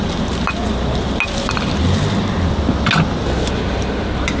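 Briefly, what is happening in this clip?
Kitchen clatter: scattered clinks and knocks of metal noodle bowls, utensils and pots being handled, about a dozen in all, over a steady low hum.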